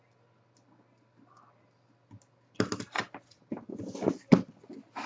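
Cardboard card boxes being handled and moved: a quick run of irregular knocks, taps and scraping from about two and a half seconds in.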